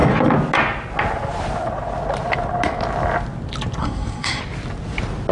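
Sparse light clicks and small knocks from handling a small bottle of vanilla extract at the counter, about seven in all, with a faint steady hum for a second or two in the middle.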